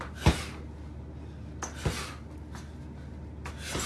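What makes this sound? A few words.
punching bag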